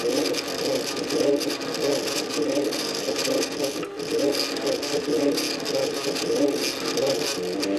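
MakerBot Cupcake CNC 3D printer running mid-print: its stepper motors whir in a string of short tones that keep jumping in pitch as the axes move.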